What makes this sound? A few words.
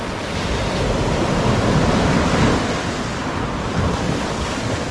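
ocean surf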